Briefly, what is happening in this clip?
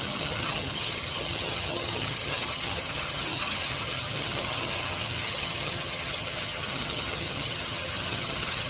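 Cordless battery-powered saw running steadily, cutting across the steel wires of a roll of welded grid-wire fencing.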